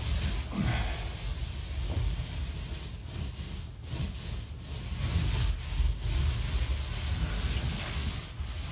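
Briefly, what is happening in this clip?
Thick-nap paint roller loaded with wet paint being rolled back and forth over a wall: a sticky, crackling hiss that rises and falls with the strokes.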